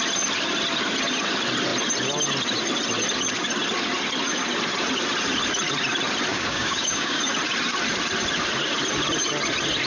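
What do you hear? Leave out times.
Ride-on miniature railway train hauled by an Intercity 125 miniature locomotive, running along the track with passengers aboard: a steady, loud rolling noise of wheels on rails.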